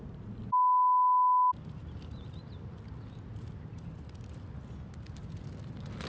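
A steady, single-pitched censor bleep lasting about a second, starting about half a second in, with all other sound cut out while it plays. Around it is low, steady background noise, with a brief rush of noise near the end.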